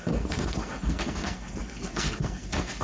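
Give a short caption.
Dogs moving about during a scent search: scattered taps and thumps of paws and claws on the floor and a small metal stool, with sniffing.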